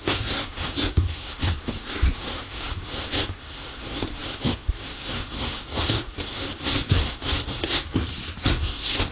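Hands pressing, folding and rolling soft risen yeast dough on a countertop: irregular soft squishes and slaps of the dough, with light taps on the counter.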